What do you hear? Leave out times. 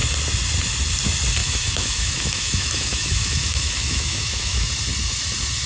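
Wood fire burning in a clay bucket stove: a faint steady hiss broken by a few sharp crackles and pops.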